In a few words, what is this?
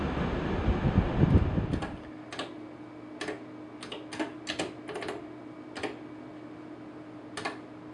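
computer keyboard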